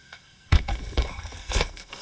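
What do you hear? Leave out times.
A hard plastic equipment case being loaded into a car's cargo area.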